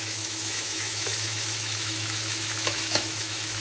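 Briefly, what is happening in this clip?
Whole shrimp sizzling in oil with garlic and onion in a nonstick frying pan, stirred with a wooden spatula that knocks and scrapes against the pan at irregular moments. A steady low hum runs underneath.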